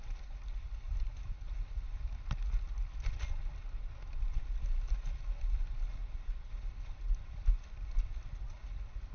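Wind buffeting the microphone of a camera on a moving road bicycle, with tyre noise from the concrete path and a couple of brief clicks about two and a half to three and a half seconds in.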